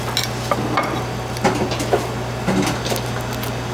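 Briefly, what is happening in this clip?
Light clicks and scrapes of a metal spreader and fork working a croissant on a wire cooling rack, over a steady low hum.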